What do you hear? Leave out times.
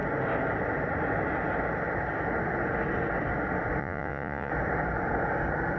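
Shortwave static on 4625 kHz from a Tecsun S-2200x receiver's speaker: a steady hiss filling a narrow band, with the UVB-76 'Buzzer' station faintly buried in the noise floor.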